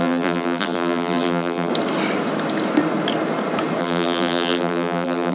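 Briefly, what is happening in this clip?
A person eating instant noodles off a fork.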